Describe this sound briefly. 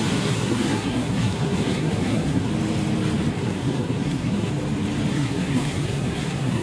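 Steady road and engine noise inside a moving car's cabin, with a steady low hum.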